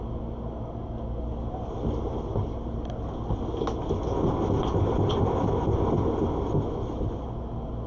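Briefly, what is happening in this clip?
One Fast Cat exercise wheel with a kitten on it.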